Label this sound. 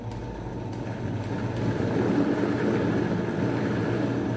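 blender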